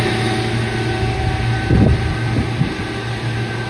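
Diesel engine of a Matisa track maintenance machine running as the machine travels away along the line, its low drone slowly fading. A short thump about two seconds in.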